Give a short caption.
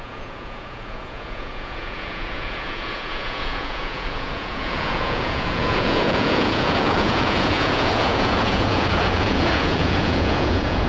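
Airbus A380-841 taking off, its four Engine Alliance GP7270 turbofans at takeoff thrust.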